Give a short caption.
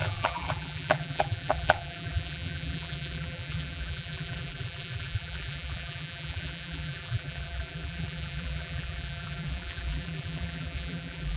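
Minced meat and garlic sizzling in hot oil in a metal pot.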